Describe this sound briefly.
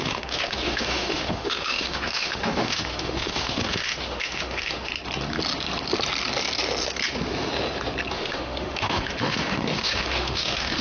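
Crisp fried fuchka (pani puri) shells cracking as they are poked open by hand and crunched while being chewed: a dense, continuous run of crackles and crunches.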